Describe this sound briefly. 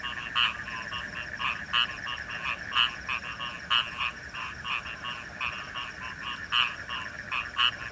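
A chorus of many frogs calling in a flooded rice paddy after rain, typical of frogs gathering to breed. Their overlapping calls make a steady trill.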